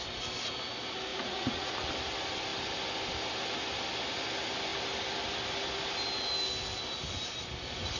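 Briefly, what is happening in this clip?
Portable table saw running steadily with its blade cutting a pine board, a constant motor whine under the sawing noise.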